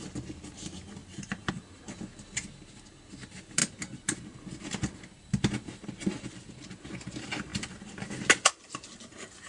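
Plastic halves of a string trimmer's throttle control handle being handled and pressed together: scattered light clicks and scraping of hard plastic parts, with two sharp clicks close together about a second and a half before the end.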